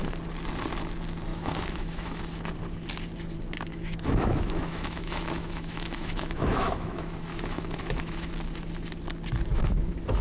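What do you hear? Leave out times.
Hands crushing and raking through reformed gym chalk powder mixed with baby powder, corn starch and baking soda: crumbly crunching of packed clumps breaking apart, with soft powdery rustling. Several louder crunches stand out.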